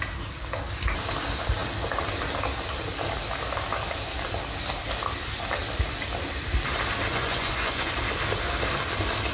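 Dal puri (lentil-stuffed flatbread) deep-frying in hot refined white oil: a steady sizzle with scattered small crackles and pops, growing louder about half a second in.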